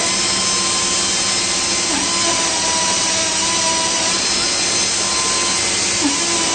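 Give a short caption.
Router spindle on a six-axis robot arm running at high speed while trimming a moulded plastic part.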